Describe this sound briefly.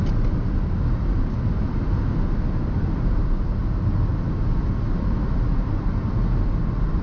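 In-cabin driving noise of a 2021 Perodua Ativa's 1.0-litre turbocharged three-cylinder: a steady low rumble of engine and road noise while cruising.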